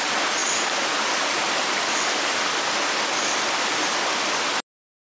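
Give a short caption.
Shallow rocky stream rushing steadily over boulders and a small cascade.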